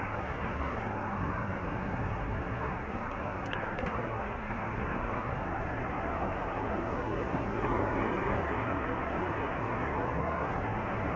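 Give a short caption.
Steady rushing of wind and road traffic heard from a moving bicycle, with no single event standing out.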